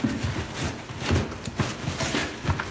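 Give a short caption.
Irregular knocks and scrapes as trays are worked out of a crushed cardboard box by hand, the box resisting.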